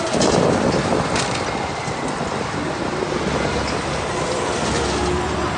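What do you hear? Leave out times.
Rumbling and rattling of a carnival thrill ride's metal cage car in motion.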